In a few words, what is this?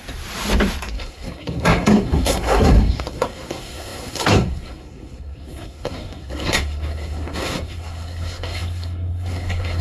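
tailgate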